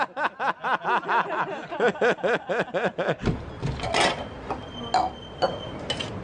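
A person laughing in a quick run of about five short bursts a second for about three and a half seconds, then a few sharp clinks of a stainless cocktail shaker tin and a glass on a tiled bar counter, one ringing briefly.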